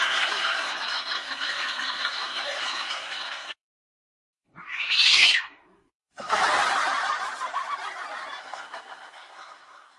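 A cat meows once, the call rising and then falling in pitch, about five seconds in. Before and after it comes a dense, rough noise.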